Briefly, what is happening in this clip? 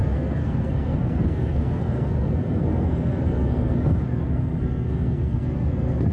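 Steady road and engine drone heard inside a car's cabin while driving at highway speed.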